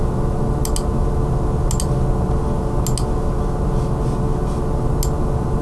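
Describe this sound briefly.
Computer mouse clicking: a handful of sharp clicks spread out, three of them quick double clicks, over a steady low hum.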